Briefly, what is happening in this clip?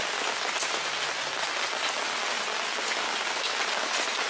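Steady rain pattering on a surface, with scattered sharp drops.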